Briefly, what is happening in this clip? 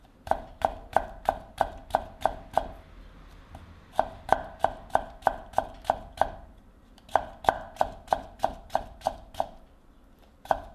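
A kitchen knife slicing a carrot into thin julienne strips on a ginkgo-wood cutting board.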